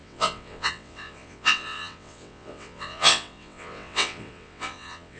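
Metal cutlery clinking and scraping against plates and dishes while people eat: about seven irregular clinks, two of them louder with a short ring.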